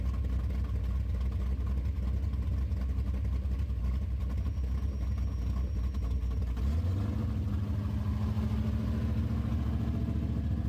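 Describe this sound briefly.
Classic car V8 engine idling steadily just after being started.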